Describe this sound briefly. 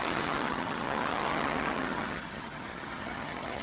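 Road traffic passing: vehicles swelling and fading in turn.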